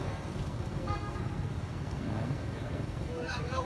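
Steady rumble of street traffic, with a brief vehicle horn toot about a second in.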